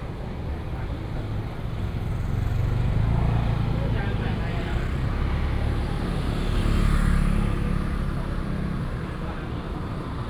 Zhongxing St., Dayuan Dist. - in the traditional market area
Walking in the traditional market area, traffic sound